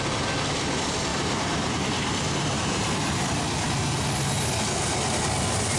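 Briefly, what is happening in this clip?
Freight train passing close by.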